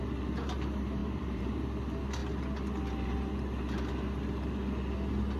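Caterpillar 416F backhoe loader's diesel engine running steadily with a low, even drone while its rear backhoe arm digs.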